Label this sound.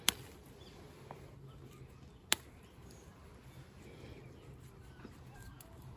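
flower picking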